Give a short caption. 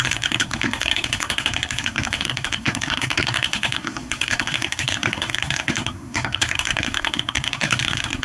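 Fast, continuous typing on a Lyn Whale Special custom mechanical keyboard with lubed H1 switches, an aluminium plate and GMK keycaps.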